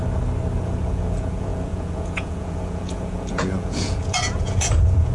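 A utensil clinking and scraping against a stainless steel bowl, four or five sharp clinks in the second half, over a steady low hum.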